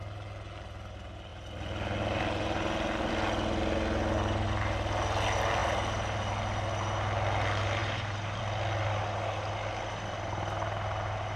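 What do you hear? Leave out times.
Military helicopter in flight.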